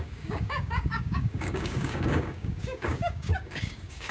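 Wheeled plastic garbage bins being dragged and shoved across an asphalt driveway, a rough rumble with scattered knocks. A woman laughs about half a second in.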